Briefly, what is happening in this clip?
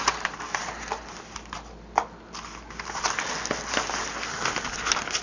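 Rustling and crinkling of a yellow padded mailer as it is handled, turned over and reached into.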